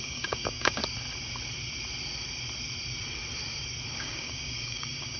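Steady chorus of night insects trilling, several high tones held throughout, with a few faint clicks and rustles about a second in.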